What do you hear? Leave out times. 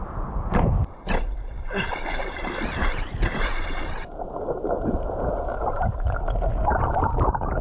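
Shallow seawater splashing and gurgling around a wading person, with wind rumbling on the microphone.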